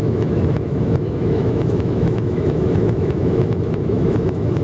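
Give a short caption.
Steady cabin noise inside a Boeing 737-700 in flight: the even, deep rush of its CFM56 turbofan engines and the airflow over the fuselage, unchanging throughout.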